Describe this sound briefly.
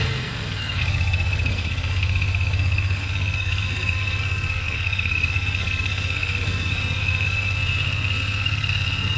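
Royal Enfield motorcycle engine running steadily while riding, with a steady high-pitched whine over the low engine drone.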